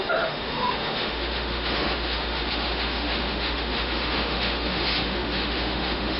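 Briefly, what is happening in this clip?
Tabby cat being stroked.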